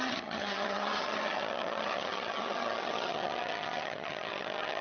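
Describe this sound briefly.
Race car engines accelerating hard past the track, several at once, each rising in pitch and dropping back over and over through its upshifts.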